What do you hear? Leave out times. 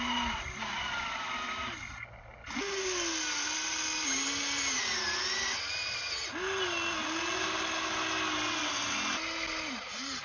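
Small electric motors and gearboxes of a Huina radio-controlled model excavator whining as it works, the whine repeatedly rising and falling in pitch.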